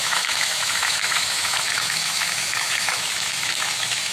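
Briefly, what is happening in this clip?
Oil sizzling faintly as kremes batter crumbs deep-fry in a pan, with many small, irregular crackles.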